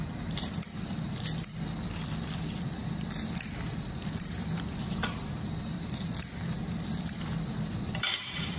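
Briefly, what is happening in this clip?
Scissors snipping through crisp fried spring rolls: scattered short sharp snips and crackles.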